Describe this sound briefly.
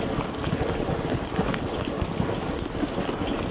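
LG dishwasher in its wash cycle, heard from inside the tub: water jets from the spray arms spraying steadily over the dishes and racks, with the circulation pump running underneath.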